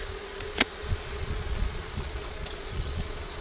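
Honey bees buzzing in a steady hum around an open nuc box, with one sharp click a little under half a second in as a metal hive tool works at the wooden frames.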